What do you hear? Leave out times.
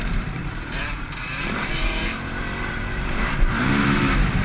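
Dirt bike engine up close, being ridden along a dirt trail, its revs rising and falling repeatedly as the rider works the throttle.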